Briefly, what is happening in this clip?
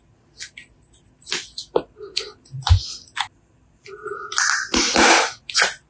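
Hands handling soft foam clay and plastic pieces over a glass bowl: scattered sharp clicks and taps.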